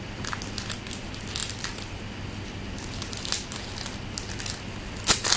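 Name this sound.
card pack wrapper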